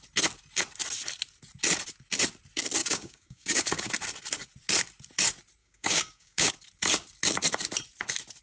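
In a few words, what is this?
knife chopping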